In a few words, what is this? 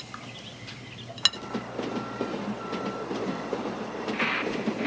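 cutlery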